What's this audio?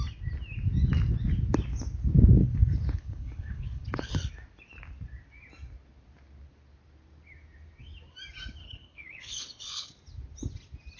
Soundscapes > Nature
nature sounds from Arrabida
Sons da natureza
natural, natureza, sounds